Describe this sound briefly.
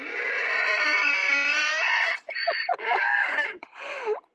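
Donkeys braying.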